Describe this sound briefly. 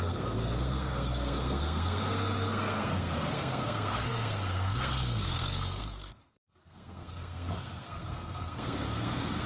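Diesel engines of heavy Mitsubishi trucks labouring through deep mud.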